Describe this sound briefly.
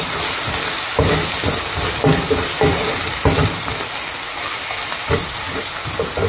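Onions, garlic and green chilies sizzling in oil in an aluminium karahi.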